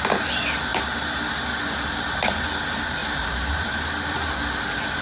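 A spoon stirring a thick curry in an aluminium pot, knocking sharply against the pot several times, mostly in the first half and once near the end. A steady hiss runs underneath.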